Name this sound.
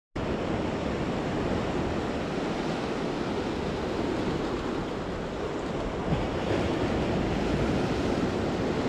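waves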